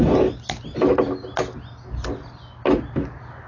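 Irregular sharp knocks and cracks, about six over three seconds, as a hand tool works at a frog's leg bone trying to break it.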